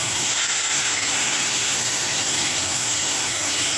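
Turmeric-coated eggplant slices frying in hot oil in an aluminium kadai, a steady sizzle. It swells about half a second in as more slices go into the pan.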